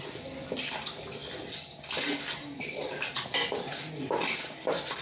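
Milk pouring in a stream from a jug into a pot of part-cooked rice, with a spoon stirring through it and knocking against the pot a few times.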